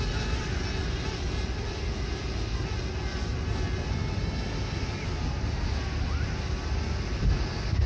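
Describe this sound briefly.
Quadcopter drone's propellers buzzing steadily as it climbs.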